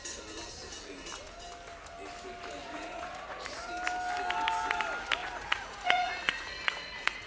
IronMan Frankfurt 2014
Marathon Finish Line - Cheers, cowbells and celebrations during the athletes arrival
Zoom H6 with SGH-6 Mic with wind muffler.